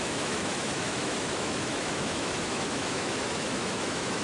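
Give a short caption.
Loud, steady rush of a waterfall, white water pouring down over rock.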